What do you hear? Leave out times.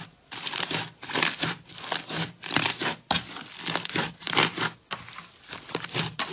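Hands squeezing and poking slime: rapid crackling and popping as foam beads and trapped air bubbles burst, with squishing underneath.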